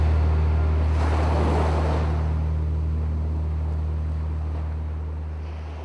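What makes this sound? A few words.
ocean waves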